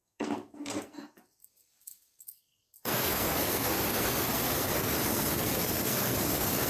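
Pressure cooker releasing steam through its weight valve: a loud, steady hiss that starts suddenly about two and a half seconds in. This is one of the 'whistles' counted to time the chickpeas cooking under full pressure.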